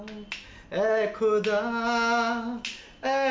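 A man singing unaccompanied, holding long notes with vibrato in short phrases, with a few sharp clicks between the phrases.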